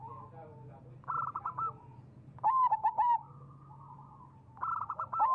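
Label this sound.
zebra dove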